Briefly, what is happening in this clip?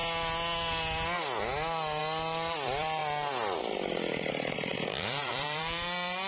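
Two-stroke Stihl chainsaw cutting into a tree trunk at high revs, its engine pitch dipping and recovering again and again as it bogs under the load of the cut.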